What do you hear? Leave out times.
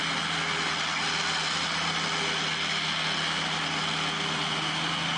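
Crawler excavator's diesel engine running steadily as it digs.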